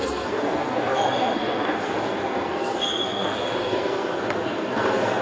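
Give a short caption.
Crowd chatter: many people talking at once in a steady murmur.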